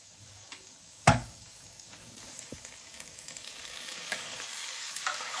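A single sharp knock about a second in, then chicken pieces and herbs frying in a pan, the sizzle growing steadily louder, with a few light clicks.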